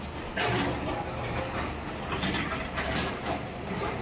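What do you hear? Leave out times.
A Hyundai excavator's diesel engine running steadily under repeated clanks and crashes as it pulls down brick and concrete walls.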